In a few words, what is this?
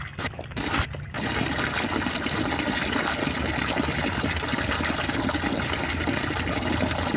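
water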